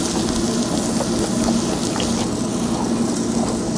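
Beef slices sizzling faintly on a hot tabletop barbecue grill with its flame turned off: a steady hiss with scattered small pops, over a low steady hum.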